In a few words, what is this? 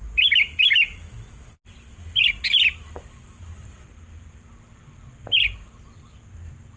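bulbul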